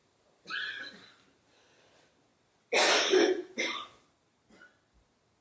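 A person coughing twice, loudly, in a quiet room, after a softer sound about half a second in.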